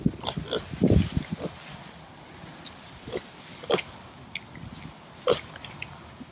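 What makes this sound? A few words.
insect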